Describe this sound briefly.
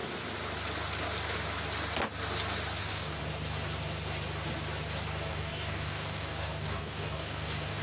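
Steady rain pattering on surfaces, an even hiss throughout.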